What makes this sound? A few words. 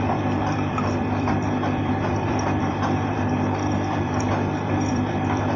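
washing machine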